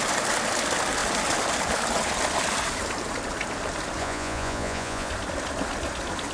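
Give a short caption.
A few short bird calls and sharp clicks.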